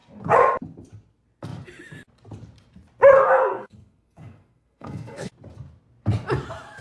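A dog barking in several separate short barks, the loudest two about a half and three and a half seconds in.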